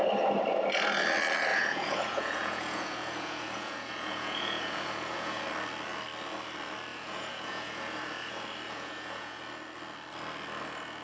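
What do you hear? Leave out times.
Drill press running and boring into wood held in a jig.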